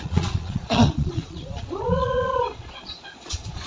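A single animal call about two seconds in, under a second long, rising and then falling in pitch, with a few short knocks around it as cement bags are handled.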